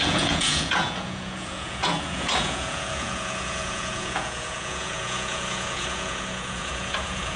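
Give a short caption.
Caterpillar 320E L tracked excavator travelling on its steel tracks over concrete: the track links clatter over the running diesel engine.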